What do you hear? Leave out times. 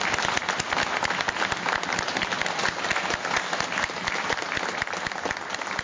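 Audience applauding.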